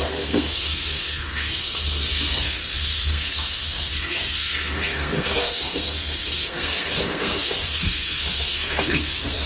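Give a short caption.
Steady bright hiss with a low hum underneath and a few faint clicks scattered through it.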